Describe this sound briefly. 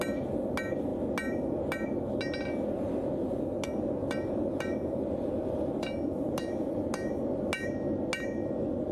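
Hand hammer blows on a steel anvil as hot steel stock is flattened.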